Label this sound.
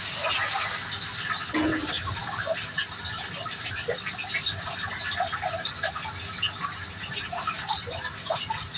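hose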